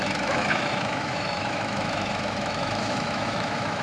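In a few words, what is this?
dump truck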